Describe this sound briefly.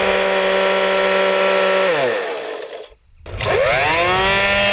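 Sharp Twin Energy vacuum cleaner motor starting with a rising whine and running at a steady high whine.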